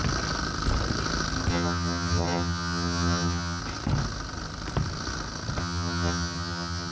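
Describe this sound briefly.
Film projector running.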